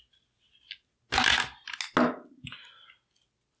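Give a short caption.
Small clicks and knocks of metal and polymer gun parts being handled: the rear end cap of an HK SP5's receiver is popped off and set down on the bench.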